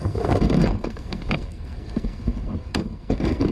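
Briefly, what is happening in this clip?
Clear plastic tackle box being handled and knocked against a plastic kayak's deck: irregular knocks, clunks and rattles, a dozen or so, some loud and some light.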